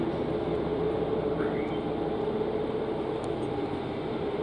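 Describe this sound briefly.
Steady hum of a diesel railcar on the non-electrified Kameyama–Kamo section of the JR Kansai Line, heard from inside the passenger cabin with the engine running.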